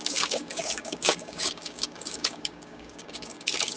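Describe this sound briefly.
Packaging crinkling and rustling as it is handled, in short crisp crackles that come and go in irregular spells.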